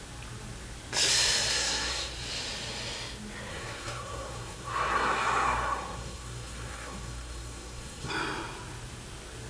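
A man's forceful breaths while flexing his muscles: three hard, noisy exhalations, a loud one about half a second in, another about four and a half seconds in and a shorter one near the end, over a steady low hum.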